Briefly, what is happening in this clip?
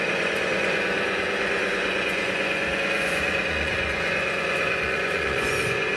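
Simulated diesel truck engine sound from an RC cab-over truck's sound module, idling and running steadily.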